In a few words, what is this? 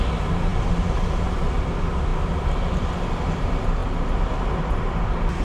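traffic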